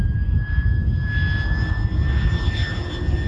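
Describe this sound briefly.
Lockheed U-2's single turbofan jet engine on landing approach, passing low overhead: a high whine rises slightly in pitch as the aircraft nears.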